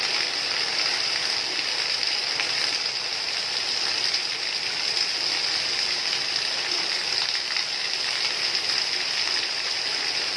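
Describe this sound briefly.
Steady rain falling, an even hiss of water with no let-up.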